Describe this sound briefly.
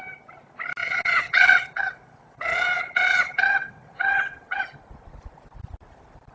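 Common ravens calling: about a dozen short, honking calls in two quick bouts.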